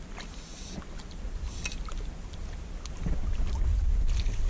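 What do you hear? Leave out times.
A small hooked fish splashing at the lake's surface as it is played in.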